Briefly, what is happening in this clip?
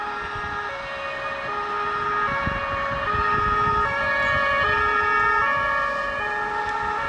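German emergency-vehicle two-tone sirens (Martinshorn) sounding their alternating high-low notes, over a low vehicle rumble.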